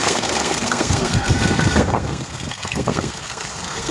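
Milk gushing from a bulk milk tank's outlet pipe into a plastic bucket, splashing and frothing as it fills. The rush turns quieter for a couple of seconds midway, then picks up again.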